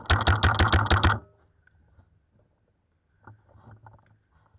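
Paintball marker firing a rapid string of about eight shots in just over a second, each a sharp pop. A few faint knocks follow later.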